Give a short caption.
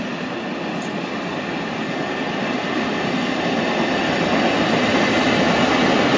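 Freight train of flat wagons rolling past on a railway bridge.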